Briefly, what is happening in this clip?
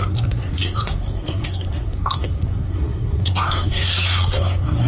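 Close-up eating sounds: a person chewing mouthfuls of rice and chicken curry, with frequent wet mouth clicks and smacks, over a low steady hum.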